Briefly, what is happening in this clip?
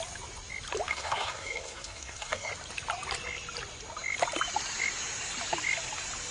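Calm lakeside ambience.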